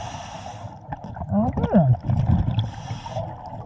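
Scuba diver breathing through a regulator underwater. There are two hissing inhalations, one at the start and one about three seconds in, with a low bubbling exhalation between them.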